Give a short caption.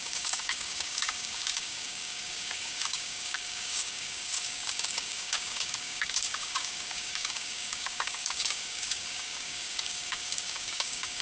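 Books being handled and set onto a wooden bookshelf: irregular sharp taps and knocks as the books are put down and pushed into place, over a steady faint hiss.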